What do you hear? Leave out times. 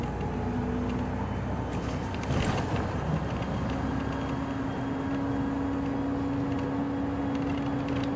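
Car driving at highway speed, heard from inside the car.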